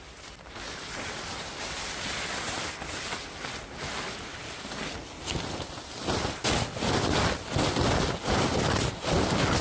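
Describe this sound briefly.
A tarp rustling as it is pulled off its ridgeline.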